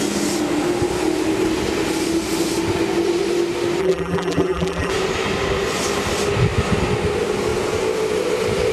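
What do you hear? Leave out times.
Tobu 8000-series electric commuter train pulling away.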